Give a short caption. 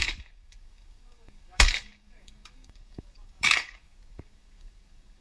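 Gunshots from a carbine in an indoor shooting range.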